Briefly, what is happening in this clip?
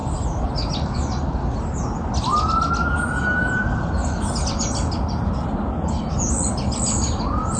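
Many small birds chirping and twittering continuously over a steady low background rumble, with a few brief rising whistled notes now and then.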